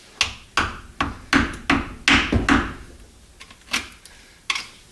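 Blows struck on the rusted differential cover of a 1940 Chevrolet rear axle to knock it loose: seven quick strikes in about two and a half seconds, then two more spaced out near the end, each with a short ring.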